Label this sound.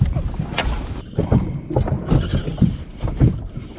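boat knocking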